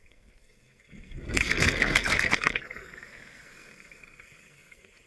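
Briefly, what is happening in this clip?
Scuba diver breathing through a regulator, heard underwater.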